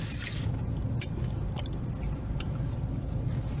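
A drink can cracked open with a short fizzing hiss, followed by scattered small clicks and chewing sounds.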